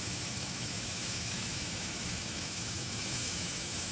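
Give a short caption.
Skewered liver kebab pieces with tomato, onion and green chilli sizzling on a hot flat iron griddle, a steady frying hiss.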